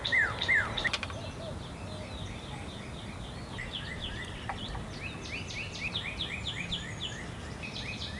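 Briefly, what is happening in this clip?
Songbirds singing: about seven fast trilled phrases, each a quick run of short, evenly spaced notes, over a faint background hiss, with a few sharp clicks scattered through.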